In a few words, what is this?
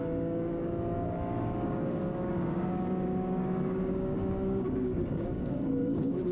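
race car engine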